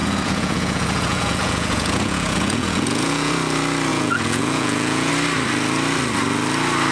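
Harley-Davidson Sportster V-twin engine held at high revs for a rear-tyre burnout, its revs dipping and rising again several times from about halfway through.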